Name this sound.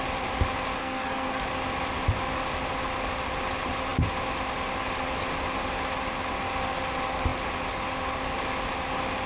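thumps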